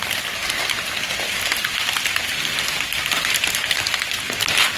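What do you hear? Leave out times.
Footsteps crunching through dry fallen leaves on a dirt path, a run of irregular crackles and snaps.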